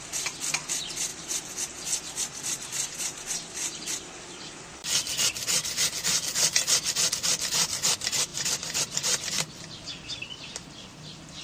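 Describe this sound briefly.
Onion being grated by hand on a flat metal hand grater.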